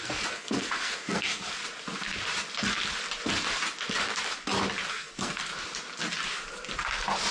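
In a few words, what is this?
footsteps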